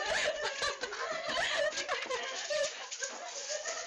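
People laughing and giggling, several voices overlapping continuously.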